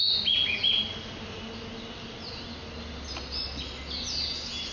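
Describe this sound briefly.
Male narcissus flycatcher singing.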